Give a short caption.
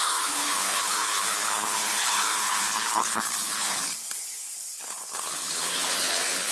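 Motorized equine dental float (power float) grinding down a horse's teeth. Its motor whine rises and falls in pitch as the rotary head bears on the teeth.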